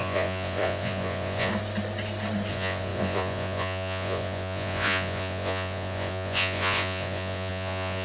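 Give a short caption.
Spatula scraping around a stainless steel mixing bowl of thick chocolate cake batter, with scattered knocks and clinks of utensils against the bowl.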